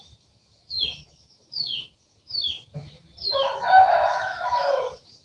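A rooster crows once, a long call of nearly two seconds starting about three seconds in. Before it, a small bird gives a few short, falling chirps about once a second.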